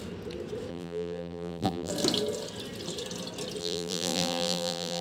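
A hand swishes in water in a steel bowl. About two seconds in, after a sharp click, tap water begins running and splashing into the bowl, mixing and foaming the detergent powder.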